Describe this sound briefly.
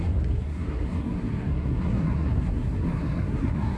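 Car driving at a steady speed: a steady low rumble of road and engine noise heard from inside the car.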